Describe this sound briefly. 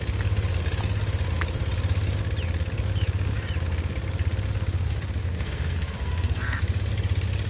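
A steady low rumble throughout.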